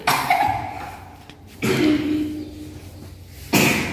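A child's short vocal sounds, two brief voiced calls about a second and a half apart, then a sharp cough-like burst near the end.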